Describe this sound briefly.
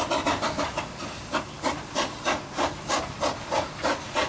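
Steam locomotive pulling away with a train of empty cars.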